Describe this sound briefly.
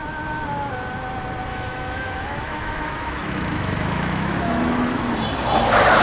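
A car drives up and skids to a stop on a dirt yard.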